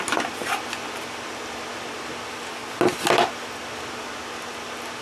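Hands handling a lace-covered cardboard tube with a few soft rustles and clicks, then a quick clatter of three or four knocks about three seconds in as a hot glue gun is set down on the tabletop.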